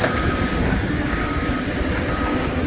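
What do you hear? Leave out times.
Diesel engines of Hitachi Zaxis 470H hydraulic excavators and dump trucks running in a steady low rumble while they load.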